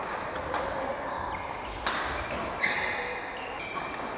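Badminton rally sounds on a wooden court: a sharp racket hit on the shuttlecock about two seconds in, and shoes squeaking briefly on the floor.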